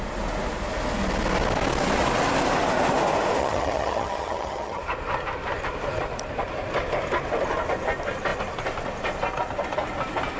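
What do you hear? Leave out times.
Steam trains running past: locomotive exhaust beats and coach wheels clattering over rail joints.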